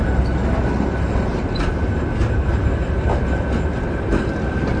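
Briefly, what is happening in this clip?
Passenger coaches rolling past on the rails, picking up speed on departure: a steady rumble with scattered clicks of the wheels over the track, and a thin whine that creeps slowly higher in pitch as the train gathers speed.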